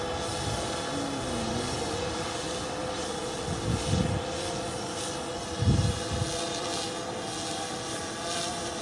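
Quadcopter drone motors and propellers whining steadily while in flight, with two brief low rumbles a little after the middle.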